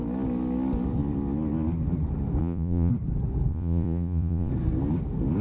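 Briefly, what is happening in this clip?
2020 KTM 300 XC two-stroke dirt bike engine, running on a throttle-body-injection conversion, revving up and down repeatedly as it is ridden.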